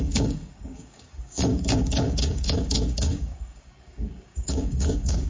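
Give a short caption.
Kitchen knife slicing a green onion into thin rings on a cutting board.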